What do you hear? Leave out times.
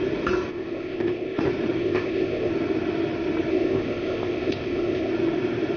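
A stainless stockpot of broth boiling hard on a gas burner, a steady sound throughout.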